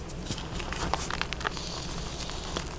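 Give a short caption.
Hands crushing reformed gym chalk in a tub of loose chalk powder: continuous soft crunching and crumbling.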